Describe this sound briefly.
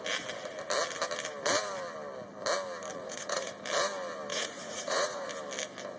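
ATV engines revving over and over, their pitch rising and falling, with many sharp crackles.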